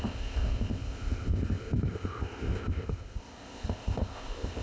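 Rushing river water around an inflatable whitewater raft, with a heavy low rumble and many short splashes and slaps of water and paddles against the boat.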